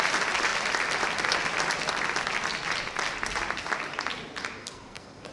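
Audience applauding, the clapping thinning out and fading away about four and a half seconds in.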